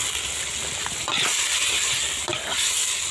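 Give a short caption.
Chicken curry cooking in a metal pot over a wood fire, a steady hiss.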